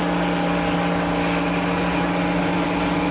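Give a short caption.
Engine powering a Frick sawmill, running at a steady speed.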